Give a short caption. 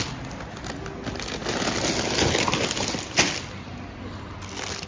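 Plastic grocery bags and food packaging rustling and crinkling as shopping is handled.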